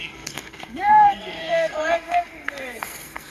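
Cricket players shouting across an open ground: drawn-out, high-pitched calls about half a second in that run on for about two seconds, with a few short sharp knocks among them.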